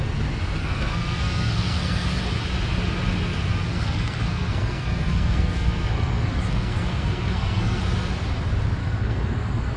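Street traffic ambience: a steady low rumble of vehicles, with a faint whine that drifts in pitch during the first couple of seconds.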